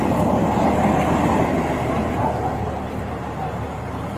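Steady vehicle and traffic noise, a continuous rumble that eases slightly in the second half.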